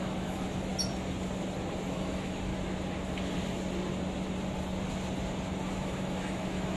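Steady hum of a stationary SMRT C151 metro train standing at a platform with its doors open, with a light click about half a second in.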